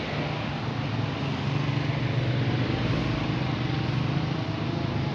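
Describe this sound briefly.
Street traffic: cars, a motor tricycle and a motorcycle passing by, with a steady low engine drone over road noise.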